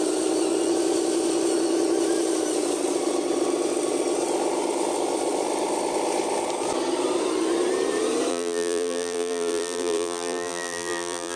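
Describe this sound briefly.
Electric drive motor and gearbox of a handmade RC model truck whining as it drives, the pitch rising and falling repeatedly with its speed.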